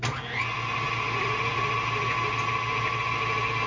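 Electric mixer switched on with a click, then its motor running steadily with a constant whine as it mixes cookie dough.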